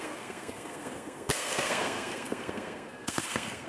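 Fireworks going off: dense crackling studded with sharp pops, in short clips cut together.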